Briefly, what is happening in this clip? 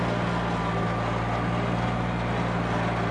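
Lawn mower engine running steadily at a constant speed.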